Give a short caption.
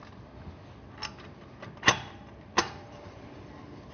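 Ratchet driving a 5 mm Allen hex bit on a motorcycle exhaust bolt.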